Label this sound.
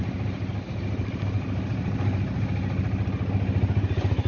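auto-rickshaw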